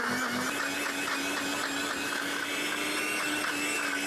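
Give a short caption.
Personal bullet-style blender running at full speed, puréeing herbs, garlic, capers and olive oil into a green sauce.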